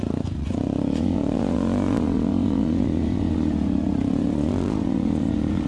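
Yamaha WR155R trail bike's single-cylinder four-stroke engine running steadily at a moderate pace. The throttle eases off and picks back up within the first second, and a few light knocks and rattles come in the first two seconds.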